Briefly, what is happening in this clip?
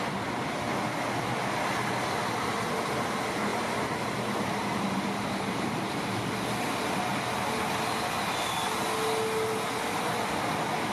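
Iarnród Éireann 22000 Class InterCity diesel railcar running slowly into a station.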